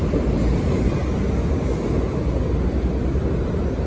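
New York City Subway R62-series train pulling out of an elevated station: a steady low rumble of the cars running on the elevated track as they move away.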